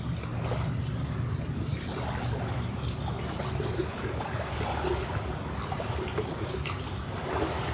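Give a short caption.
White-tailed deer wading and feeding in shallow pond water.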